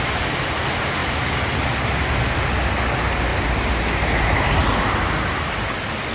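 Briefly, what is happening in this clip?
A shallow stream rushing over a stony bed, giving a steady hiss of running water.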